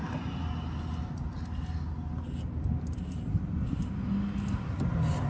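Brass wire brush on a rod being twisted by hand inside an engine's spark plug tube, scraping lightly against the metal walls and threads to clear out grime. A steady low rumble runs underneath.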